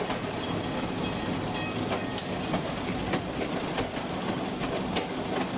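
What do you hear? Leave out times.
Replica Model T Ford railcar running along the track, heard from its cab: a steady engine hum with scattered clicks and knocks from the wheels over rail joints and points.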